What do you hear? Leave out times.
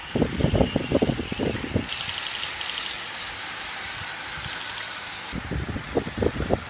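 A motor vehicle passes.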